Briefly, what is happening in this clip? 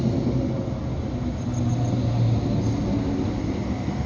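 Class 321 electric multiple unit moving along the platform: a steady low rumble of wheels on the rails.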